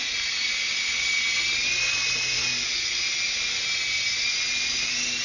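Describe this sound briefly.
Blade MCX micro RC helicopter flying.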